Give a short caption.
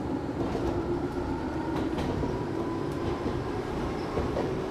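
Gakunan Railway electric train pulling away.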